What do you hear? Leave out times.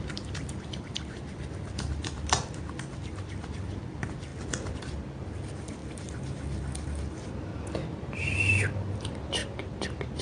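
Hands rubbing a sticky styling cream into hair close to the microphone.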